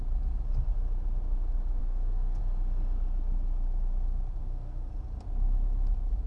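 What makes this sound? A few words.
car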